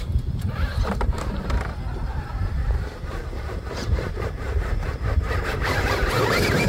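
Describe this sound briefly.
Radio-controlled rock crawler climbing rock: its electric drive whirring, with tyres scrabbling and scraping for grip on cold, slippery rock.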